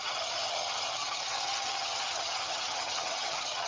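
Battery-powered toy car-track booster running, its small electric motor and spinning launch wheels giving a loud, steady whirring.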